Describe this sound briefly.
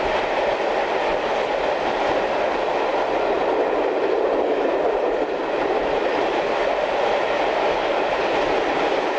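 Steady running noise of a steam-hauled passenger train, heard from an open carriage window while it is moving: wheels running on the rails and the carriage rolling along, a continuous loud rumble with no clear breaks.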